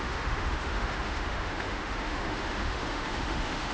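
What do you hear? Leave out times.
Rainy street ambience.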